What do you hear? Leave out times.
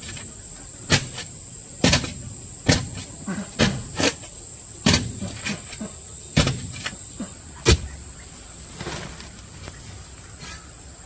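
A steady high-pitched insect trill.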